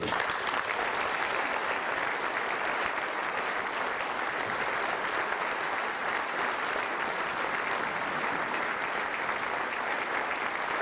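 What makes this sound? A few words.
audience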